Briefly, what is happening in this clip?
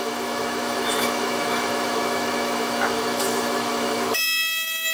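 AC TIG welding arc on aluminum: a steady, harsh electrical buzz as the runners are welded to the base plate. The pitch and tone of the buzz shift abruptly several times.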